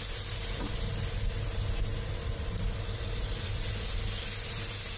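Semolina uttapam batter sizzling in hot oil on a nonstick pan as a ladle spreads it, a steady high hiss over a low hum.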